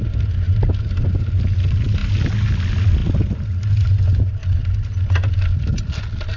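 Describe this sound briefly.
Wind buffeting the microphone of a bicycle-mounted camera and tyres rolling along.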